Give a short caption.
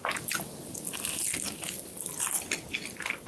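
Close-miked biting and chewing of a honeycomb-topped cream cronut: many crisp, irregular crunches and crackles from the flaky laminated pastry and honeycomb.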